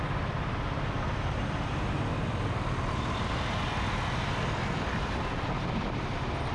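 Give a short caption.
Steady wind and road noise from a motorcycle riding through city traffic.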